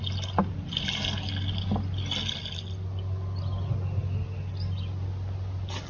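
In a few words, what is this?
fuel filling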